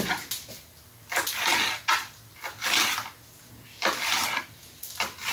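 Kitchen knife cutting a red pepper on a cutting board: several short strokes at uneven intervals.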